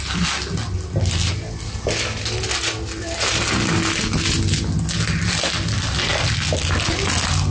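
Maine Coon cat licking and gnawing at a green spiky rubbery toy, making irregular, unappetizing mouth noises of rasping and crackling, louder from about halfway.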